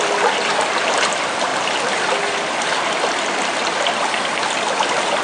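Small brook running over rocks: a steady rush of flowing water.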